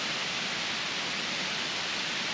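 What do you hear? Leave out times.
Waterfall pouring down a rock face: a loud, steady, even rush of falling water.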